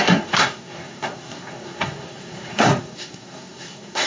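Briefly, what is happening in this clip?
A drawer being slid into a bunk bed's staircase step unit. There is a short sliding rasp.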